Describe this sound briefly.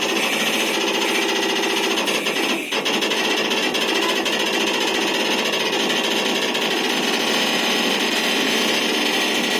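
Mahindra 585 DI tractor's four-cylinder diesel engine running steadily while it works the hydraulic tipper of its trolley, the raised bed coming back down.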